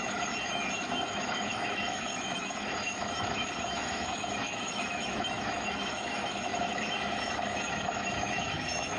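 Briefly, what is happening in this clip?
Truck-mounted down-the-hole air-hammer borewell rig drilling, its compressed air blasting rock dust and wet cuttings up out of the bore, a loud steady machine noise with a constant high whine.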